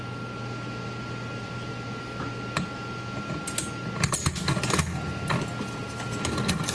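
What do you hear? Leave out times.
A rag wiping WD-40 and dirt off a stretched-out steel clock mainspring, with the coils clicking and scraping as they are handled.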